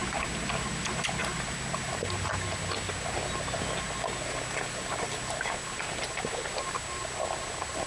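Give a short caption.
Pot-bellied pigs munching carrot pieces and scraps off the grass: faint, irregular crunching and clicking of chewing and rooting.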